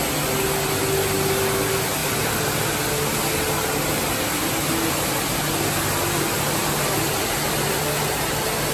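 Steady rushing roar of the Rain Vortex, a tall indoor waterfall pouring from an opening in a glass dome into a pool below.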